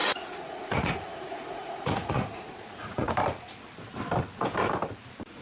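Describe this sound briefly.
Electric wood planer cutting a pine board, a loud hiss of shavings with a whine that wavers in pitch as the board feeds through.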